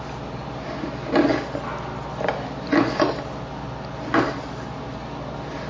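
Steel spoon stirring sugar into warm milk in a small stainless steel bowl to dissolve it, with a few soft clinks of the spoon against the bowl.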